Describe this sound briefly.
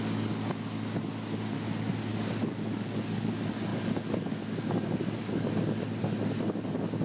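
Amity class pilot boat under way at speed: its engines give a steady low drone over the rush of the churning wake and wind.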